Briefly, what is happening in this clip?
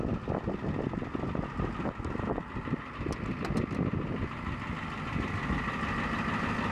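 A vehicle engine idling steadily.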